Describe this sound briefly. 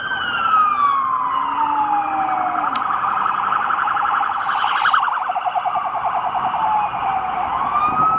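Police car siren wailing.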